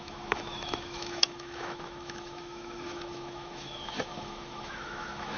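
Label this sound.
clicks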